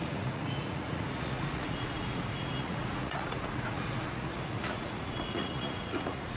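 Steady street-traffic noise with a low engine hum running under it. A few sharp knocks, the loudest near the end.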